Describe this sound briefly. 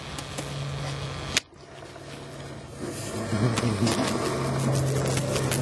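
Black soldier flies buzzing in flight inside a screened enclosure.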